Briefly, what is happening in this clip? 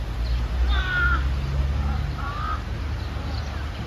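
A bird gives two short, harsh calls.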